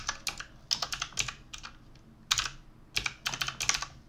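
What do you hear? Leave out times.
Typing on a computer keyboard: quick bursts of keystrokes.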